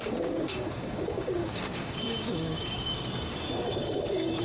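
Domestic fancy pigeons cooing, several birds overlapping in low, warbling calls.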